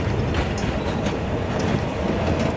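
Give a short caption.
Narrow-gauge passenger train running, heard from an open-sided carriage: a steady rumble of wheels on rails with frequent clacks over the rail joints.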